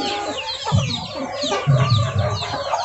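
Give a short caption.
A flock of domestic hens and roosters clucking continuously as they peck at a bundle of young rice seedlings, with the thin high peeping of chicks over the clucks.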